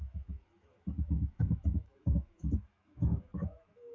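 Computer keyboard typing: about a dozen irregular, dull keystroke thumps.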